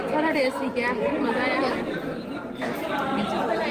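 Indistinct chatter of several voices in a crowded restaurant.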